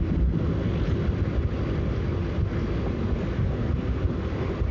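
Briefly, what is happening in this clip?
Motorcycle riding at road speed: the engine runs under a dense, steady rumble of wind buffeting the microphone.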